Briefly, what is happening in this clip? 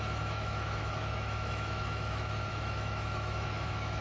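Fire engine's engine idling steadily, a continuous low hum.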